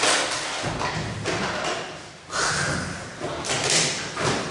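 Plastic props being handled: an irregular run of sharp knocks, rustles and crackles, with the loudest hit a little before the end.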